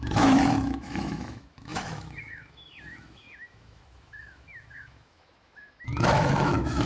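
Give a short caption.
Lion roaring.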